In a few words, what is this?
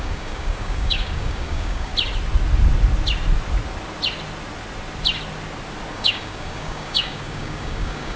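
bird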